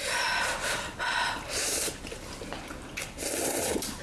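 A person slurping spicy instant noodles: three breathy, hissing sucks of noodles and air, each under a second long.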